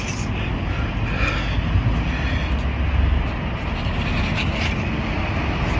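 Low, steady outdoor rumble with a few faint clicks and knocks as a wooden picture frame and its glass are handled and set down.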